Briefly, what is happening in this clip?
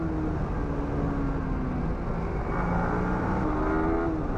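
Yamaha R15 V3's single-cylinder engine revving up and easing off again and again as the motorcycle accelerates through the gears, over steady wind rush at riding speed.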